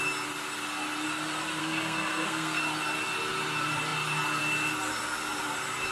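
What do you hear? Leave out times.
Orange upright vacuum cleaner running steadily as it is pushed over carpet: an even motor hum with a high whine held over it.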